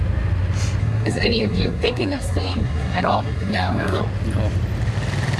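Speech: a short question and a quick 'No!' in reply, over a steady low hum.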